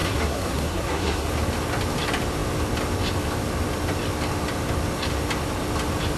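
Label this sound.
lock pick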